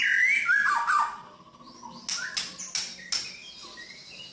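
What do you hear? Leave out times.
White-rumped shama singing in its loud 'nembak' style: bursts of clear whistled phrases and rapid rising and falling trills mixed with rough, harsh notes, in several bursts with short pauses between them.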